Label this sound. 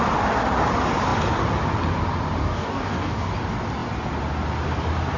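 traffic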